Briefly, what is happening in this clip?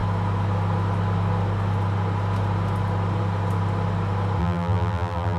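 Microwave oven running mid-cycle: a steady, even low hum with a fainter higher whine over it, and a couple of faint ticks.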